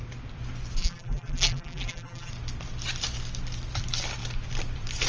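Trading cards and foil pack wrappers being handled: irregular crinkles, flicks and rustles, with a soft knock on the table at the start and a louder burst of rustling near the end.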